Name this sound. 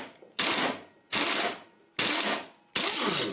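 impact wrench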